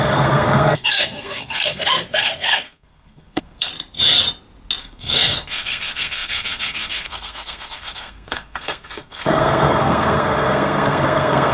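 Hand sanding: a small piece rubbed back and forth on a sheet of sandpaper in short strokes, quickening into a fast, even run in the middle. A bench drill press runs briefly at the start and again for the last couple of seconds.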